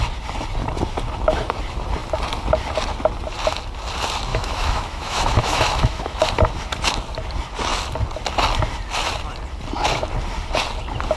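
Footsteps on a dirt bush track, with dry leaves and twigs crackling underfoot in many short, irregular clicks.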